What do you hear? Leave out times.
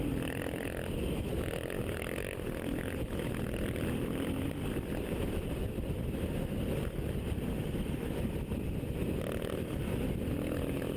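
Large single-cylinder enduro motorcycle engine running hard at speed, heard from a camera mounted on the bike. A dense, steady low rumble of wind and riding noise goes with it throughout.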